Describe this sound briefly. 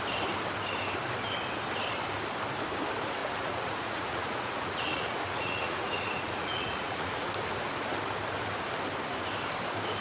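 Steady rushing noise of running water, like a stream.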